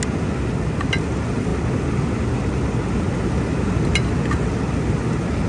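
Steady rushing of river water pouring over a small weir, with a few short, light clicks near the start, about a second in and about four seconds in.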